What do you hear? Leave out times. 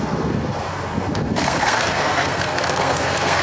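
Komatsu hydraulic excavator running as its bucket tears into the house, with wood and brick debris breaking and falling.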